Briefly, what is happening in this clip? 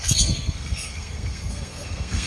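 Kangaroos feeding on a pile of cut needle-leaved branches, with irregular short rustles and crunches, while birds chirp now and then. A steady low rumble runs underneath.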